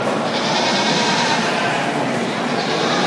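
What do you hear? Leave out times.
Goats bleating over the steady background noise of an arena crowd.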